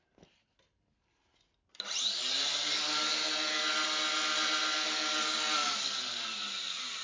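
Cordless angle grinder started about one and a half seconds in and cutting into the recliner's back, running at a steady high speed with a grinding hiss over its motor whine. Its pitch sags slightly near the end, and it then winds down once released.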